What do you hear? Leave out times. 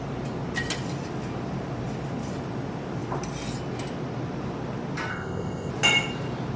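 Kitchen clinks, like dishes or utensils knocking together, over a steady low background hum.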